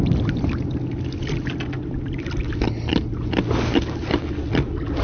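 Scattered light knocks and taps from a landed jack being handled in a small boat, over a steady low hum.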